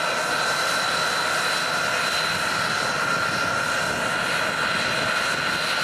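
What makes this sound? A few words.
jet engine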